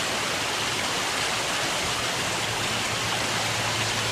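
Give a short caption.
Steady rush of flowing river water, an even hiss with no distinct events, over a faint low hum.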